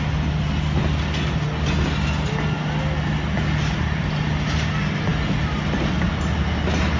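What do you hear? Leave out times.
Pakistan Railways passenger coaches rolling past at low speed, a broad rumble with occasional clacks from the wheels, over a steady low engine hum.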